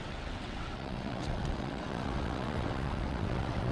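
Ocean surf washing through rocky channels along the shore, a steady rushing noise, with wind buffeting the microphone.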